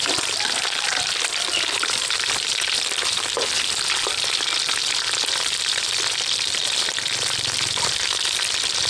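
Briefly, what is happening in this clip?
Small whole fish frying in hot oil in a steel wok: a steady crackling sizzle, with a metal spatula now and then scraping and tapping against the pan.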